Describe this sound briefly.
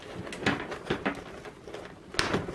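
Handling noise from a Scorpion EXO 900 motorcycle helmet as its padded liner is pressed back into the shell: fabric rustling with irregular plastic clicks and knocks.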